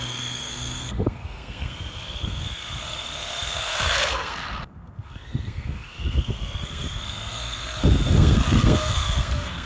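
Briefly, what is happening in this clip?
Radio-controlled Tamiya Terra Scorcher buggy with a standard 540 silver-can brushed motor on a 15-tooth pinion, whining as it laps. The motor and gear whine rises as the buggy accelerates and falls as it lets off, over and over, and the sound breaks off abruptly a few times.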